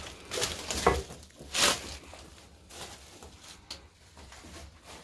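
Footsteps scuffing and crunching over dry straw and debris on a floor, a run of sharp rustles with the loudest about one and a half seconds in, then fainter small rustles.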